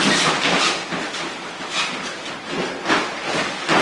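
Bare feet scuffing and bodies moving on a plastic sheet laid over a training mat: a steady crinkling rustle broken by a few sharp thuds.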